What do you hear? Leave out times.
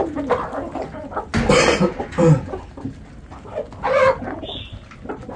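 Domestic chickens clucking and pigeons cooing.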